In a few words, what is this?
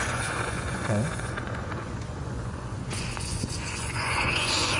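operating room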